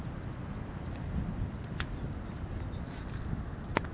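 Surf breaking along a rocky shore: a steady wash of waves, with a few sharp clicks about halfway through and near the end.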